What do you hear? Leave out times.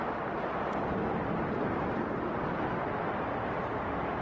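Outboard motor on a boat running hard with its propeller churning the water, towing a rope snagged on the river bottom.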